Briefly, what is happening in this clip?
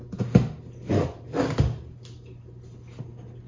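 Cardboard packaging being opened and handled: irregular rustles and scrapes of box flaps and an inner box being pulled out, with a few sharp knocks.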